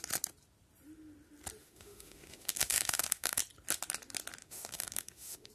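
Plastic wrapper of a hockey card pack crinkling and tearing as it is opened and the cards are pulled out, in irregular bursts of crackle that are loudest about two and a half seconds in.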